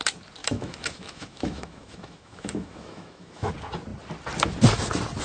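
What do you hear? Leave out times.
Footsteps and small knocks on a wooden floor in an empty house.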